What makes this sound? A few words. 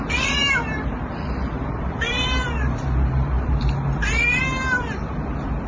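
cat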